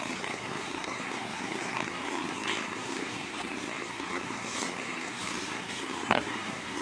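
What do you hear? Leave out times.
Tabby kitten purring steadily as it is stroked by hand, with a few brief clicks now and then.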